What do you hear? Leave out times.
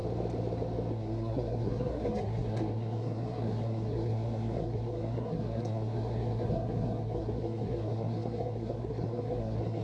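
Small crawler dozer's diesel engine running steadily under work.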